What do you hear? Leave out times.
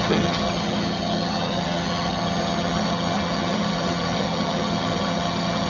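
Steady low electric hum of a running motor.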